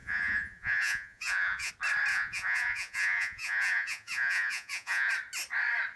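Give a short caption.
Crows cawing over and over in a recorded corvid morning and feeding call.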